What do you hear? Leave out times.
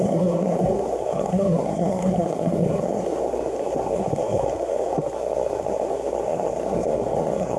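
Steady, muffled underwater rumble picked up by a submerged camera.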